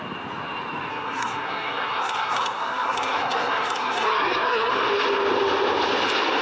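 Airbus A330 jet engines as the airliner touches down and rolls out along the runway: a broad jet roar that grows steadily louder, stepping up about three and a half seconds in, when a steady hum joins it.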